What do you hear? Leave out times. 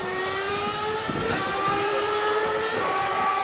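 Lotus Renault R31 Formula One car's 2.4-litre V8 doing donuts, its engine pitch wavering rapidly up and down as the throttle is worked.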